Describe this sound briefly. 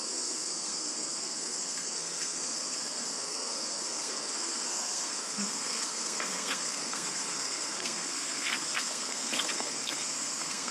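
A steady, high-pitched chorus of insects shrilling continuously, with a few short clicks and taps scattered through it.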